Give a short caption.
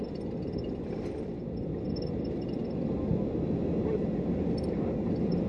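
Airbus A330 heard from the flight deck during the takeoff roll and lift-off: a loud, steady low rumble of the engines at takeoff thrust and the wheels on the runway, growing slightly louder in the later part.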